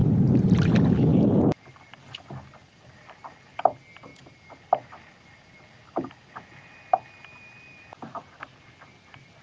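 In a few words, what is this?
wind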